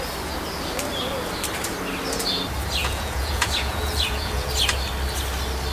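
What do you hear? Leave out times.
A dove cooing in a repeating phrase, with small birds chirping.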